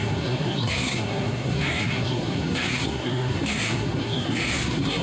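Small birds chirping, over a soft rush of noise that comes back about once a second, five times.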